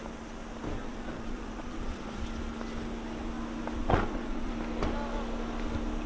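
Wind rumbling on the microphone over outdoor street noise, with a steady low hum underneath. A single sharp knock comes a little over three and a half seconds in.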